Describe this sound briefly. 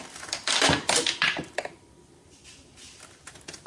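A budgerigar pecking at and pushing plastic bottle caps across the top of its wire cage: irregular bursts of quick clicking and clattering, with a few sharper clacks, separated by short pauses.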